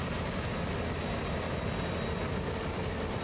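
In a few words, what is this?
combine harvester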